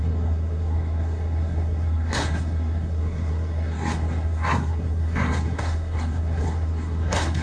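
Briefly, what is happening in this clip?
Diesel engine of a Case backhoe loader running steadily with a deep hum while the backhoe arm digs.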